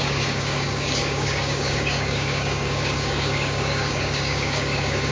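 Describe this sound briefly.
A steady low hum with a faint watery hiss from aquarium air pumps and filters running.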